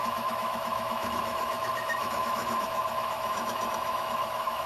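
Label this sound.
milling machine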